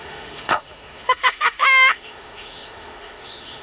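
Hens clucking in a farmyard: a few short clucks about a second in, then one longer squawk near the middle, over faint outdoor background.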